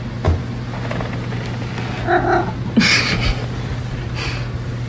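Domestic cat giving a short two-part meow about halfway through. A sharp knock and a brief clatter follow just after; they are the loudest sounds. A steady low hum runs underneath, and there are a few lighter knocks.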